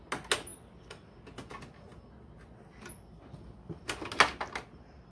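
Sharp clicks and snaps of needle-nose pliers working at wire connectors on a split air conditioner's terminal block, with a quick cluster of clicks about four seconds in. Near the end come two heavier knocks as the pliers are set down on the table.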